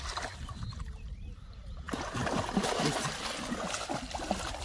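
Shallow river water splashing and trickling as a bamboo plunge-basket fish trap is lifted and swept through it. The splashing starts suddenly about two seconds in.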